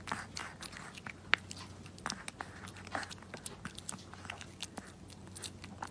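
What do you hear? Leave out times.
A Maltese puppy chewing a treat.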